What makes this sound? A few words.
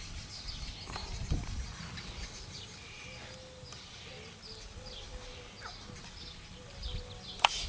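birds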